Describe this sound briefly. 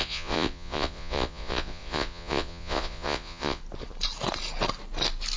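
Thin sheets of clear ice crackling and cracking close to the microphone as they are lifted out of water and handled, a dense, continuous run of small sharp cracks.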